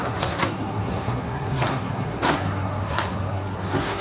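Soft handling noises, a series of brief rustles and light knocks as a camera and a tote bag are picked up and carried, over a low steady room hum.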